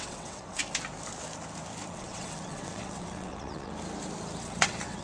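Slow footsteps and a walking stick on a paved path, a few sharp taps spread out, over a steady low hum.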